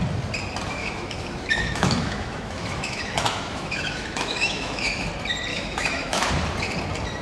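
Badminton hall ambience: scattered sharp knocks and short high squeaks, typical of shuttlecock hits and court-shoe squeaks echoing in a large hall.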